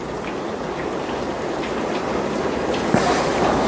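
Steady rain falling, an even hiss, with a single click about three seconds in.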